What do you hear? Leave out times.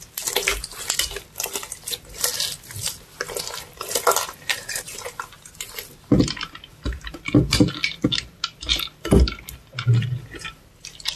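Sticky pink slime mixed with small beads being stretched, folded and squeezed by hand, giving a constant run of wet clicks, pops and crackles.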